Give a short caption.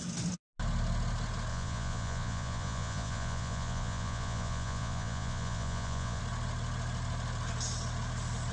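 Mk48 narrow-gauge diesel locomotive idling at a standstill.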